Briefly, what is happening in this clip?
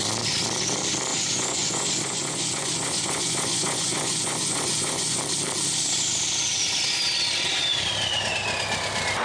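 Show lorry's diesel engine running through a large open exhaust pipe.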